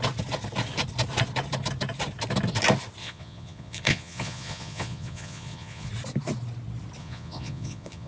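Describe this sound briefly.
Hands handling small wooden knife-handle blocks and a paper template on a cutting mat.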